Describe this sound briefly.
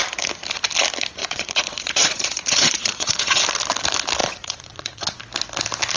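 Foil booster-pack wrapper being torn open and crinkled by hand.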